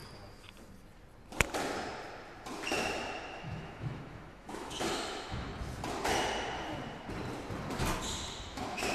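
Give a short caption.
A squash rally.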